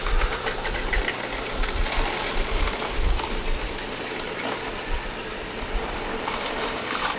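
Roborock S7 robot vacuum driving onto its auto-empty dock: a busy mechanical running sound with many small clicks and knocks from its wheels and body as it docks, and a brief hissing burst about six and a half seconds in.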